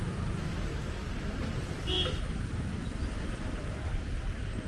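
Busy street traffic: a steady low rumble of passing vehicles, with a short horn beep about one and a half seconds in.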